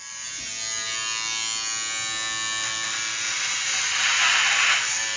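Small handheld electric hair trimmer running with a steady buzz. About three and a half seconds in it turns louder and rasping for about a second as the blade cuts through hair at the hairline.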